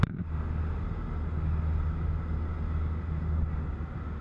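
Light touring aircraft's engine droning steadily, heard from inside the cabin, with the rush of air over the airframe; a single sharp click about a quarter second in.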